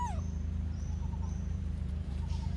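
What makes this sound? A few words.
monkey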